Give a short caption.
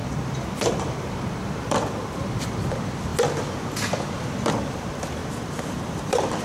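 Soft tennis rally.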